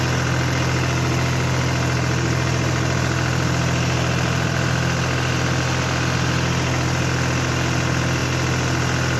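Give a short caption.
John Deere tractor's diesel engine running at a steady speed, working through a flooded paddy field during puddling.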